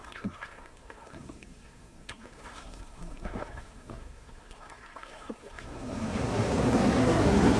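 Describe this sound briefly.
Canoe paddles pulling through river water in uneven swishing strokes, with occasional sharp knocks.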